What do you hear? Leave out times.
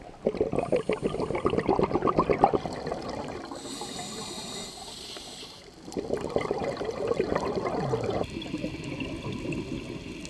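Scuba regulator breathing heard underwater: a thin hiss of inhaling.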